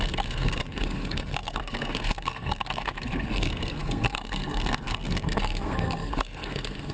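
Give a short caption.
Mountain bike ridden over a rough dirt trail, heard up close: a steady, dense rattling and knocking of the bike over the bumps, mixed with tyre noise on the dirt.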